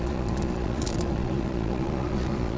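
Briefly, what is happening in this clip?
Steady background buzzing hum.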